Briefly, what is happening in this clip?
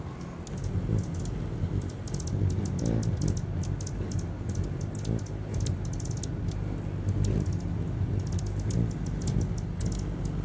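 Hummingbirds at feeders giving rapid, irregular high chip calls, with the low hum of their wings underneath.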